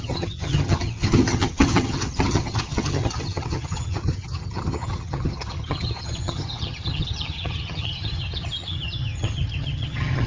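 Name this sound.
horse hooves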